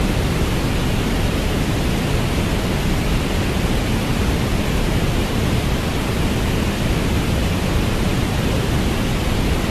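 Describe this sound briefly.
Orange noise: a steady, even hiss, heaviest in the bass, that does not change.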